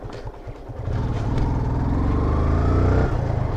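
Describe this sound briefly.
Motorcycle engine running while riding.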